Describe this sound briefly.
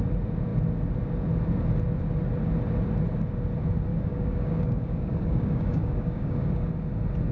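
Steady cabin noise inside an Airbus A320-200 in flight on its approach: a low, even rumble of engines and airflow, with a constant hum held at one pitch throughout.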